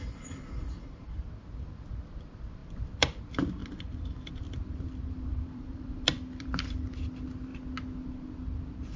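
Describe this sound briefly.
Small screwdriver tip flicking the DIP micro switches on an opened remote transmitter's circuit board.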